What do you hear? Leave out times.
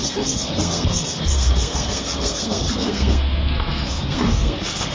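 Hand wet sanding of a primed Audi A6 4F body panel: a sanding pad rubbed back and forth over the wet primer, making continuous rubbing and scraping.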